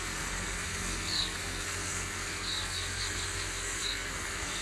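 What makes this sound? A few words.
dogs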